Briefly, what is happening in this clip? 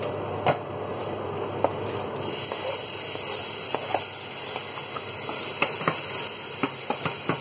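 Chopped tomatoes and garlic sizzling in oil in a stainless steel saucepan while being stirred, the wooden spoon clicking and scraping against the pan.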